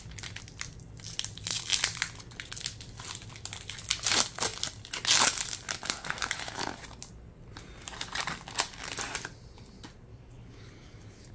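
Foil booster-pack wrapper being torn open and crinkled by hand as the cards are pulled out. It is an irregular crackling, loudest about halfway through, that dies away about nine and a half seconds in.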